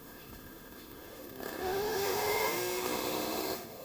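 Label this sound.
voice-like sound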